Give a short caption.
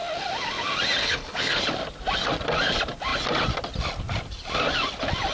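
Scale RC rock crawler (Axial SCX10 with a Cherokee body) climbing a boulder pile: irregular knocks, clicks and scrapes of its tyres and chassis on the rocks over the whirr of its small electric drivetrain.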